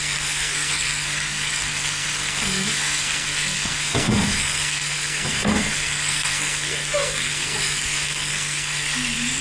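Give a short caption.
T-bone steaks sizzling steadily in a ridged grill pan on a gas stove, over a steady low hum. A few short knocks come and go.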